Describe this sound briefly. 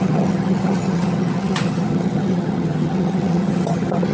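Steady low hum of room or kitchen equipment.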